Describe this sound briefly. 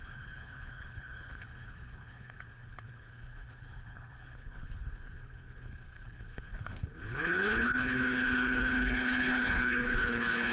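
Arctic Cat snowmobile engine running at low revs.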